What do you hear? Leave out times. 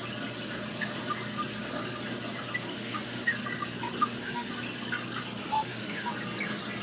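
Steady running and trickling water of an aquarium's filtration, with a constant low pump hum. Short splashes and bubbling blips come and go, with a couple of sharper clicks, as fish strike at food on the surface.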